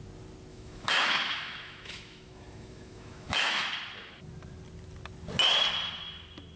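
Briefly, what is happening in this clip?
Baseball bat hitting pitched balls during batting practice.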